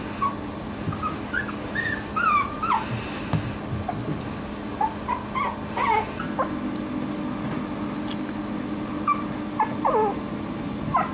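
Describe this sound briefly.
Four-week-old Cairn Terrier puppies whimpering: many short, high squeaks and whines that slide up or down in pitch, scattered through the whole stretch.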